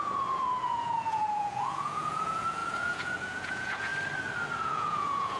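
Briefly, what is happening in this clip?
Fire engine sirens sounding loudly, first in a slow rising-and-falling wail.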